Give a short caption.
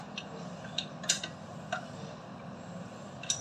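Metal tools and fittings clinking and clattering as a water pump is installed.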